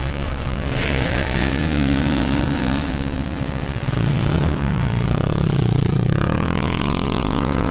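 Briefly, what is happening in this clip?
Motor scooters riding past one after another, each engine note rising as it comes close and dropping as it goes by.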